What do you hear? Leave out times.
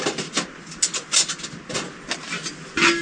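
Sheet-metal tent stove parts clanking and knocking as they are handled and fitted together: irregular sharp metal clicks and taps throughout.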